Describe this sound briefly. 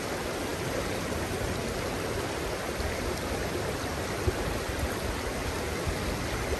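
A stream running, a steady rush of water.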